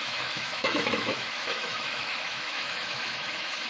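Chicken pieces frying in hot oil in an aluminium pressure-cooker pot, just after chopped garlic, ginger and green chillies went in: a steady sizzle. A brief louder sound comes about a second in.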